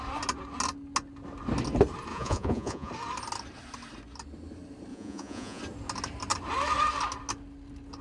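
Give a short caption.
Cab of a 2016 Ford F-750 truck rattling over a rough test surface: loose parts and the keys in the ignition jangling, with many sharp clicks and knocks.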